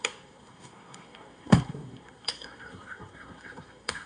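Honey squeezed from a plastic squeeze bottle with soft squelching sounds, a single thump about two seconds in, and a few light clicks of a spoon against a bowl near the end.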